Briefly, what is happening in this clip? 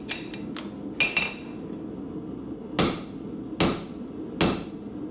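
Hand hammer striking red-hot stainless steel on an anvil.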